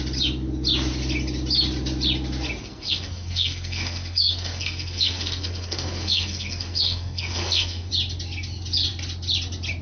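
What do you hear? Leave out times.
Garden rake scraping over dry, bare dirt, one swish per stroke in a steady rhythm.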